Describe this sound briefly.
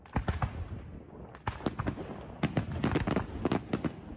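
Aerial firework shells exploding. First two separate loud bangs.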